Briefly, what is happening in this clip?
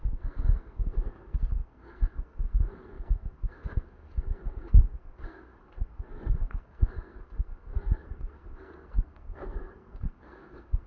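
Running footfalls on grass.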